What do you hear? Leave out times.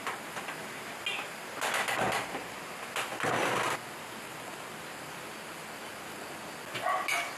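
Metal clanks and knocks as parts of a single-cylinder diesel engine are fitted together.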